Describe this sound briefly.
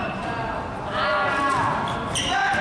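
Basketball game in a gym: sneakers squeaking on the court and the ball bouncing, over the voices of players and spectators calling out.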